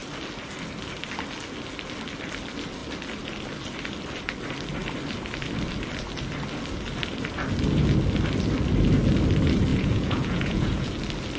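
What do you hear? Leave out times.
Steady heavy rain with many close drop ticks.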